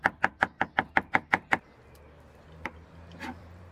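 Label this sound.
knife chopping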